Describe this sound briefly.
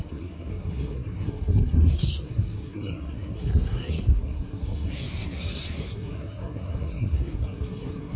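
Gusts of wind rumbling on the microphone, with birds chirping now and then over it.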